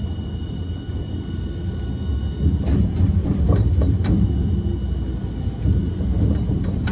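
Running sound of a Hiroshima Electric Railway 1000-series Green Mover LEX ultra-low-floor tram, heard from on board: a steady low rumble that grows louder about two seconds in, with scattered clicks and knocks.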